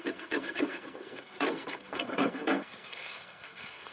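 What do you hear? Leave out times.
A knife slitting and the hands working a whole raw goat carcass on a steel tray: scattered clicks, scrapes and rubbing.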